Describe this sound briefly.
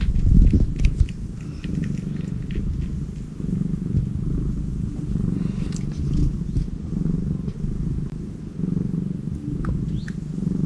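Domestic mother cat purring steadily, a low rhythmic rumble, while her newborn kittens nurse.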